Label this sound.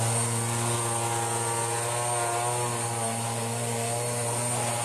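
vacuum cleaner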